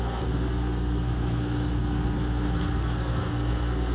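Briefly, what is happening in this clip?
Fishing boat's engine running steadily underway, a constant drone, with the hiss of the wake rushing along the hull.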